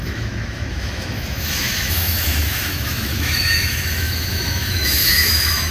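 Loaded ballast hopper cars of a rock train rolling past close by: a heavy, steady rumble of wheels on rail, with thin high wheel-squeal tones coming and going.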